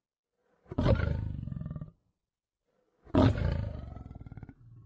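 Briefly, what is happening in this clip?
Male lion roaring.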